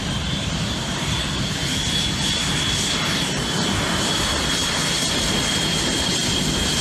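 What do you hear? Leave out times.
Jet engines of Blue Angels F/A-18 Hornets running as the jets taxi.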